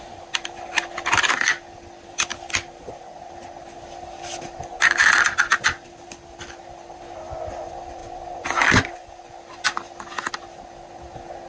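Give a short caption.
Small plastic toy cookware handled by hand: scattered clicks, taps and scrapes as a plastic spatula works in a toy pan and pot and pieces are set down.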